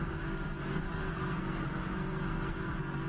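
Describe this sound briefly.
Superclass ski race boat's engine running at high revs at racing speed, heard from the open cockpit. It is a loud, steady drone with a few brief dips and wobbles in pitch.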